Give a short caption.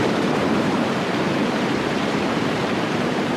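River rapids rushing over rocks in a shallow, stony river: a steady, unbroken rush of water.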